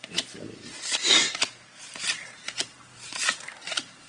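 A hand-held stack of cardboard baseball trading cards being flipped through, card sliding over card. There are several soft flicks and one longer scraping slide a little over a second in.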